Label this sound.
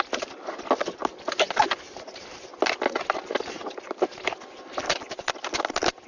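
wooden bars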